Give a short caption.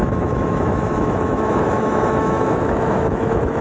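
Several two-stroke racing kart engines running hard at once, a high buzz whose pitch rises and falls as the karts accelerate and lift off.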